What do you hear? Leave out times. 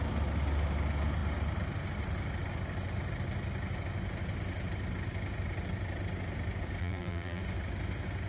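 Steady low rumble of road vehicles idling.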